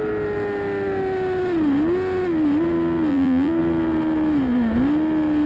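2008 Yamaha R6's inline-four engine heard onboard, its revs falling as the bike slows from high speed. Then come several downshifts, each a quick dip and recovery in engine pitch.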